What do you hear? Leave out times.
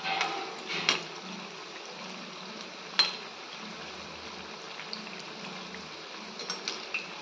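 Fritters deep-frying in a steel kadai of hot oil, a steady sizzle.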